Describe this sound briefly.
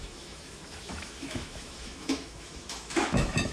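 A glass jar knocking and bumping on a wooden tabletop as a kitten climbs into it.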